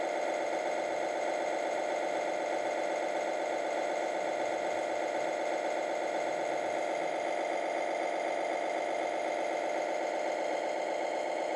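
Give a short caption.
RC fire truck's sound module playing a diesel engine idling.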